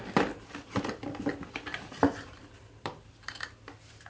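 Cardboard lipstick packaging handled by hand: a string of taps, knocks and rustles, with two sharper knocks near the start and about two seconds in, then fainter rustling.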